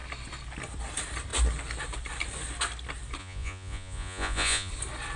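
A person chewing and eating, with soft mouth sounds and a few sharp clicks and taps; the loudest, with a dull thump, comes about a second in.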